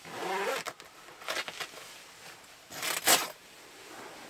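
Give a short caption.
Rustling and scraping of a down sleeping bag's nylon shell in short bursts as a person stirs and sits up in it.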